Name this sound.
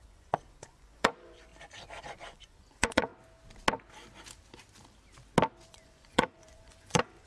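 chopping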